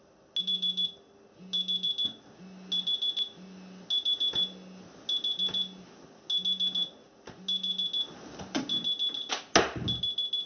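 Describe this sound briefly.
Mobile phone alarm going off.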